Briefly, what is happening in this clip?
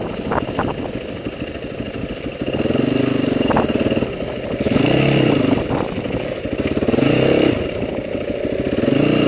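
Dirt bike's single-cylinder four-stroke engine, a Yamaha WR450F, running along a trail, its note rising and falling several times as the throttle is opened and closed.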